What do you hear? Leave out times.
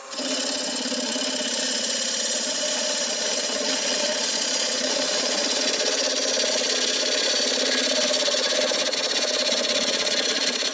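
Nova wood lathe running with a steady motor hum while a bedan bores out the centre hole of a spinning wooden block, the wood shaving away with a loud scraping hiss.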